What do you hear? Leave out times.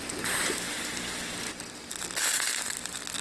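Charcoal fire crackling and hissing under chicken-and-green-onion skewers on a grill rack.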